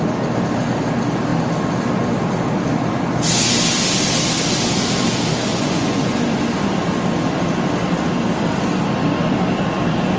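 JR West 500 series Shinkansen train pulling slowly into a station platform: steady running noise, with a hiss that comes in suddenly about three seconds in.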